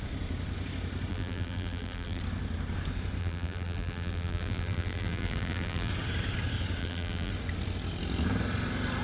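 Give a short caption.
Can-Am Outlander ATV engine running while riding.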